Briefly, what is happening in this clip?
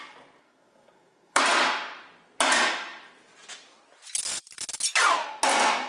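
Hammer blows on a piece of 18-gauge sheet steel laid over a car wheel rim, hammer-forming a curve into it; each strong blow rings out and dies away.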